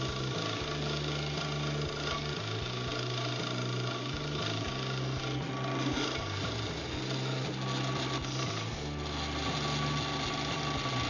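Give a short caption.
Drill press spinning a homemade sandpaper-wrapped spindle sanding drum while the edge of a plywood board is pressed against it: a steady rasp of sanding over the running motor.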